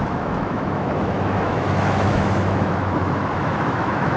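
Steady roar of heavy freeway traffic on Seattle's Alaskan Way Viaduct, an elevated double-decked highway, with a vehicle engine's hum swelling about two seconds in.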